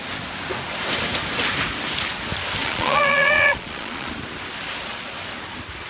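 Lake waves surging and splashing against the rocky shore beside a wooden jetty, with wind buffeting the microphone. A short high-pitched cry rings out for about half a second a little past the middle.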